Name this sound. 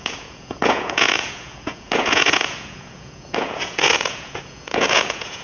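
firework cake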